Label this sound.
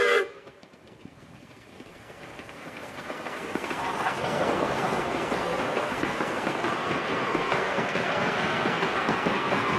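steam train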